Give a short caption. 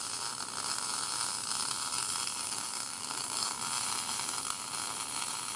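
MIG welder arc crackling steadily as a sleeve is welded into the eye of a dozer hydraulic cylinder rod.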